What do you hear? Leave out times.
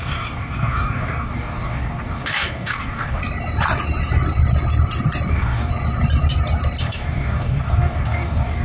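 A spanner and metal pump parts clinking and tapping against each other while a small pump is reassembled.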